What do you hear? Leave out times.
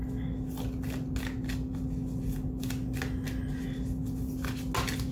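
A deck of oracle cards shuffled by hand: a string of quick, irregular soft card slaps and rustles.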